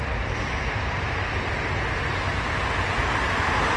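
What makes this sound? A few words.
jet airliner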